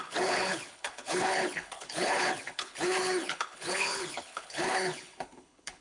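Braun stick blender pulsed in short bursts in thick hot-process soap batter: about seven pulses, a little more than one a second, each motor whine spinning up and falling back. It stops a little over four and a half seconds in, followed by a few light knocks.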